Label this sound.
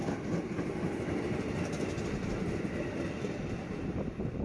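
commuter train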